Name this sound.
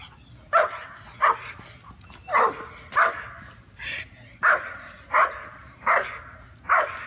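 dog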